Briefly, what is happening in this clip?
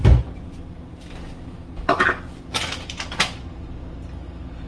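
Kitchen handling noises.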